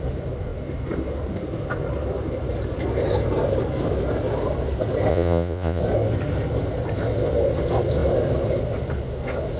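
Low, steady rumble of an Airbus A320-family airliner's jet engines on final approach with gear down, swelling through the middle and easing slightly near the end.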